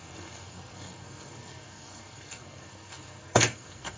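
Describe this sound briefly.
Metal masher and spatula clacking and scraping against a frying pan as minced meat is stirred and broken up, in scattered bursts of sharp clicks, over a faint steady sizzle of the meat frying.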